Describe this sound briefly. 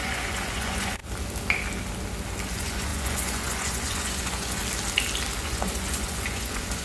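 Potato patties (aloo tikki) shallow-frying in hot oil in a nonstick pan.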